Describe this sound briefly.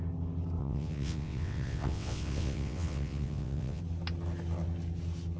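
A motor running with a steady low hum, unchanged throughout, with a few faint light clicks from the NOx sensor being threaded in by hand.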